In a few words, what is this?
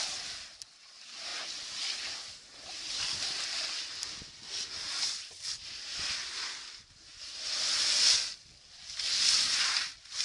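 elephant skin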